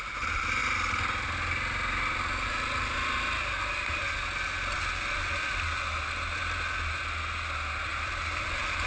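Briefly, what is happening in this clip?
Dirt motorcycle running steadily while riding over a rough dirt and stone track, with uneven wind rumble on the microphone.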